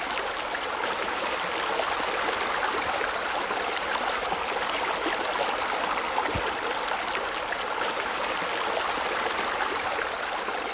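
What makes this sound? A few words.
running water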